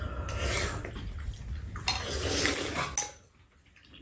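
Metal spoons and chopsticks scraping and clinking in bowls of kimchi sujebi soup, with wet slurping of the broth; a single sharp clink about three seconds in, then it goes quiet.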